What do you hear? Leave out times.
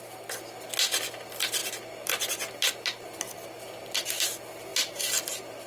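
Kitchen knife chopping bell peppers on a bamboo cutting board.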